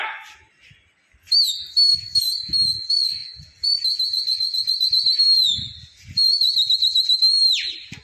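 A pigeon flyer's shrill whistling to the flock. A short falling whistle comes first, then three long high whistles with a fast warble, each ending in a downward glide, with short breaks between them.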